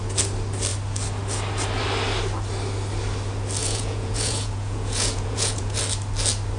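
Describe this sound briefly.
Muhle R108 double-edge safety razor cutting through lathered stubble on the neck.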